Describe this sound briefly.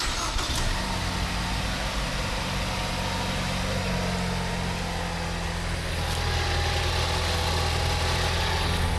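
Two sharp clicks.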